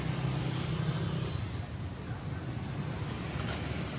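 Street traffic: motor scooters and cars running past, with a steady low engine hum in the first second or two.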